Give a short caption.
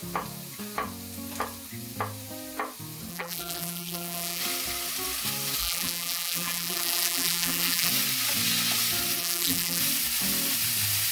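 Chef's knife chopping on a wooden cutting board: quick runs of knocks through block tofu.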